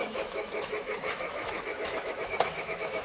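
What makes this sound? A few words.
toy train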